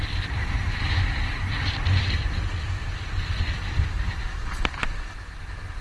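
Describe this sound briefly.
Honda CBR500R parallel-twin motorcycle being ridden, heard from the bike's camera under a heavy wind rumble on the microphone.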